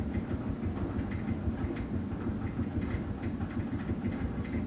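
Steady low background hum, with faint soft clicks scattered through it.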